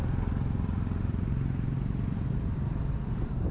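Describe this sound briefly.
Steady road and traffic noise from a car driving through city traffic: a constant low rumble with a hiss above it.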